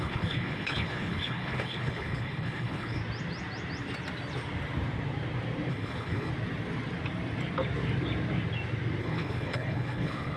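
A few sharp metallic clicks from hand work deep in a Suzuki Cultus engine bay, around the starter motor, over a steady low mechanical hum.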